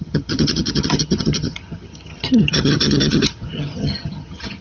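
A round scratcher disc scraping the coating off a paper scratchcard in fast, rapid strokes, in two spells: one starting about half a second in, and a louder one around the middle.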